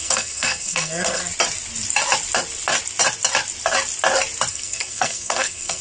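Metal spatula scraping and knocking against a wok, several strokes a second, stir-frying sliced shallots, garlic and ginger in hot oil, over a steady sizzle.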